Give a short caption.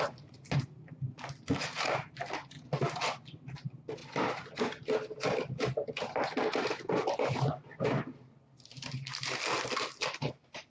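Trading card packs being torn open by hand and the cards flipped through: a busy run of short crinkles, tears and papery slides of card against card and wrapper.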